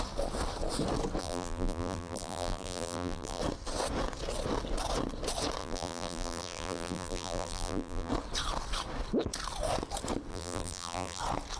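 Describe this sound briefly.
Close-miked biting and chewing of refrozen freezer frost chunks: dense, crisp crunching and crackling throughout.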